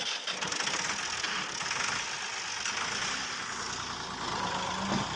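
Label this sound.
tractor engine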